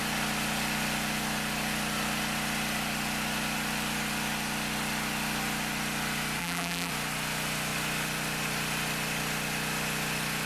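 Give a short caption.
Briggs & Stratton Elite Series 8000-watt portable generator's engine running steadily on propane under heavy electrical load, an even, unchanging drone. It is running much smoother on propane than it does on gasoline.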